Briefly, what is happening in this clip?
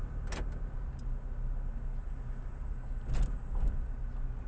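Steady low engine and road rumble heard from inside a car's cabin while driving slowly.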